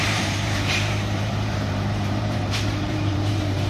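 A vehicle engine running at a steady idle, a low continuous drone, with a couple of faint knocks over it.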